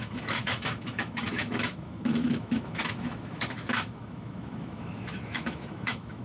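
Shotgun shells clicking and clattering against each other and a metal tin as a hand picks through them: irregular bunches of clicks, busiest in the first half, with a few more near the end.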